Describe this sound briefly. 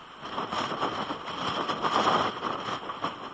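Strong gusty wind and driving rain buffeting an outdoor camera microphone.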